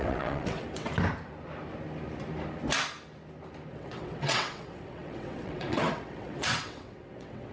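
Sharp wooden-sounding clacks and knocks, about six of them spread over several seconds, as louvred window shutters are unlatched and pushed open.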